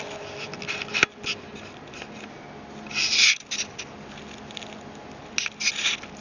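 A steady low hum of a room, with a sharp tap about a second in, a brief rustling hiss near the middle, and a few quick taps near the end.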